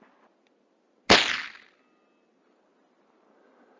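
A single gunshot about a second in, dying away over about half a second: a shot at a black-tailed jackrabbit that missed.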